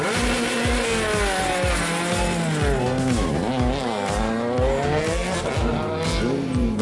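Rally cars working through a tight tarmac hairpin: a Citroën C4 WRC's engine revs rise and fall as it takes the bend and pulls away, with some tyre squeal. Then a Renault Clio rally car's engine comes in as it arrives at the corner.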